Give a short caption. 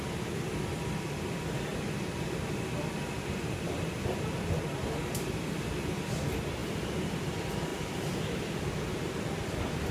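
R142 subway car running on the track, heard from inside the car as a steady low rumble.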